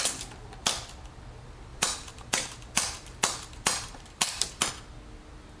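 HFC 1911 non-blowback gas airsoft pistol firing about ten shots, each a single sharp pop. The shots come unevenly, half a second to a second apart, with a gap of about a second after the second shot.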